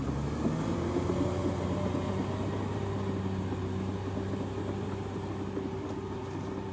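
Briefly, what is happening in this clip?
Caterpillar D6R XL bulldozer's diesel engine working as the dozer pushes soil with its blade, the engine note rising and falling.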